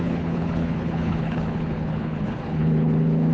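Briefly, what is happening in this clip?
BMW E36 M3's straight-six engine and exhaust heard from inside the cabin, running at steady revs while cruising.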